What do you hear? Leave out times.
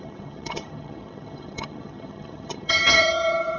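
Three light clicks.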